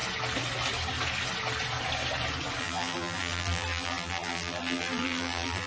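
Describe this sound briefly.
Water pouring from a wall fountain's spout and splashing into the basin below in a steady, continuous rush.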